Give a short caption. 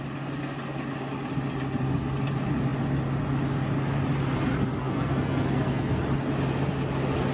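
Yanmar AW70V rice combine harvester running steadily under load as it cuts and threshes rice in a muddy paddy: a constant engine hum mixed with the machinery's running noise.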